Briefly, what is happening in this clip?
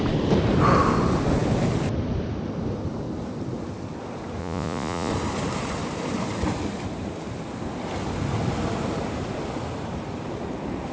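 Sea surf washing against a rocky shore, with wind buffeting the microphone.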